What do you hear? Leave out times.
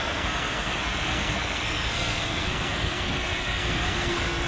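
Airbus A320-family airliner's jet engines running at taxi power as it rolls along the taxiway: a steady engine noise with a higher whine that swells now and then.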